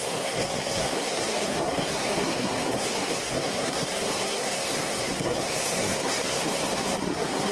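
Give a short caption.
A half-tracked tractor's engine running as it tows a round baler.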